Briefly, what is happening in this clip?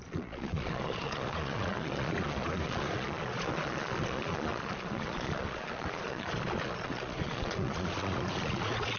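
A drift boat on the river: water moving around the hull and oars, with scattered knocks and some wind on the microphone.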